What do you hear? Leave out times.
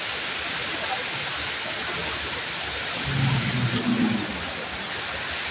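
Steady rushing of a tall indoor waterfall, the Rain Vortex at Jewel Changi, crashing into its pool.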